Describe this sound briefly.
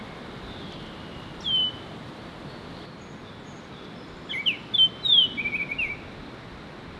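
Baltimore oriole calling.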